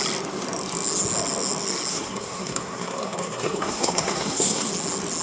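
Daiwa Ballistic FW LT2000SS-XH spinning reel's mechanism running in spells under the load of a hooked brook trout being fought.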